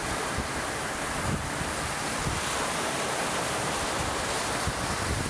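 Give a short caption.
Lake waves washing and breaking on a rocky shoreline, with wind rumbling on the microphone.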